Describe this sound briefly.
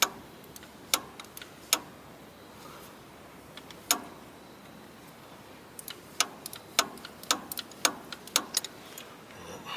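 Sharp metal clicks and taps of hand tools on the fuel pump's mounting bolts of a Cummins NHRS diesel engine, coming singly and at irregular intervals.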